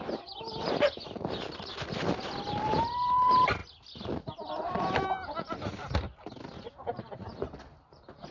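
Chickens clucking and calling in a coop, including one drawn-out rising call about two and a half seconds in. Under the calls are crunching footsteps in snow and the knocks and clatter of plastic buckets and a feeder lid being handled.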